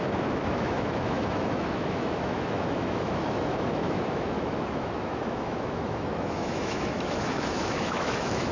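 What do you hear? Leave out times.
Seaside wind and surf as a steady rushing.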